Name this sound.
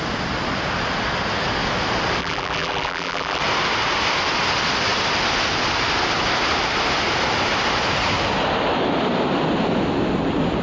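ocean surf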